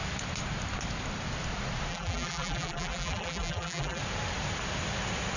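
Small fire of dry twigs and sticks burning with a steady hiss and crackle, and a few sharp pops. The fire has only just been lit and is still mostly smoking. A brief loud knock comes right at the start.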